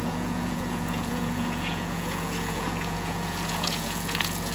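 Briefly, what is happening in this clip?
Case 770 backhoe loader's diesel engine running steadily while its backhoe bucket digs into stony soil and swings over to load a tractor trolley.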